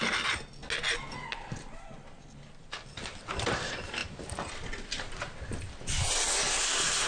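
A rasping scrape of a rubbing block against a hot steel chisel bar on the anvil, scrubbing off scale so the temper colours can be watched running toward the edge. The scraping lasts about a second, followed by a few light knocks, and another long stretch of scraping hiss comes near the end.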